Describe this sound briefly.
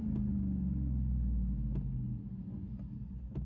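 2012 GMC Sierra's 5.3-litre V8, through a dual exhaust with a Vibrant bottle resonator, heard from inside the cab while it is free-revved standing still.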